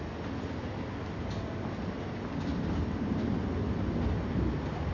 Bitan Rd., 新店區, New Taipei City - around the corner
Light rain, Thunder sound, Traffic Sound
Zoom H2n MS+ XY
28 July 2015, ~15:00